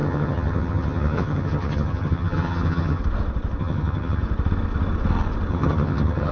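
Bajaj Pulsar NS200's single-cylinder engine running under way, a dense, pulsing low drone. Near the end its pitch rises as the bike speeds up.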